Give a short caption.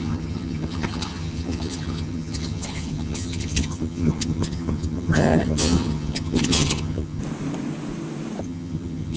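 Small waves lapping against a small fishing boat's hull, with scattered clicks and rustles as a caught perch is handled.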